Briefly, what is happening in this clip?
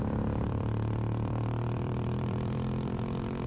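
KTM Duke 390's single-cylinder engine running loud through a Remus S-Flow slip-on exhaust with its silencer insert removed, while the bike is ridden along the road. The engine note rises and falls as the rider accelerates and eases off.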